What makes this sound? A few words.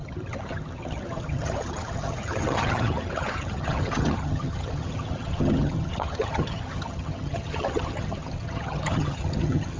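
wind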